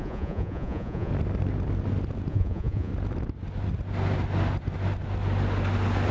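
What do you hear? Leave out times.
Vintage AMC box fan running: a steady low motor hum under a loud rush of moving air.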